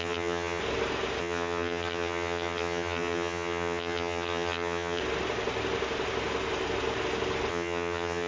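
Wood lathe running steadily with a pen blank mounted between centres: an even mechanical hum with a steady mid-pitched tone over a hiss.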